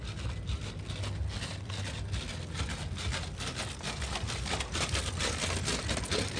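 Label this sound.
bicycle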